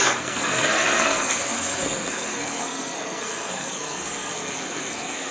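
Suzuki Every DA64V turbo's 660 cc three-cylinder engine catching at a cold start after standing unused for a month: loud at first, flaring up again about half a second in, then settling into a steady idle with a constant high whine over it.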